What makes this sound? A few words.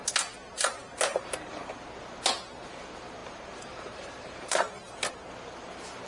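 hand tools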